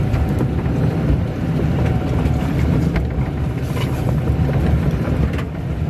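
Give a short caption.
Kato crawler excavator's diesel engine running under hydraulic load, heard from inside the cab.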